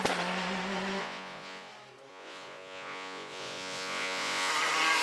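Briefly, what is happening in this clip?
Rally cars passing one after another at full speed, three in turn, engines revving hard with pitch rising and dropping at each gear change.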